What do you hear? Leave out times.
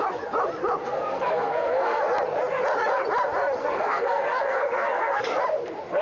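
A large group of shelter dogs barking and yelping at once, a dense, continuous chorus of overlapping barks with no pause.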